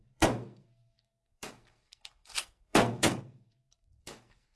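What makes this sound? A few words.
shotgun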